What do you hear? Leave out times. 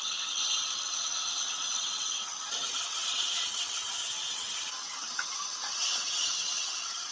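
Bandsaw cutting a thick pine board along a curved line: a steady high-pitched hiss and whine from the blade in the wood, with occasional short ticks.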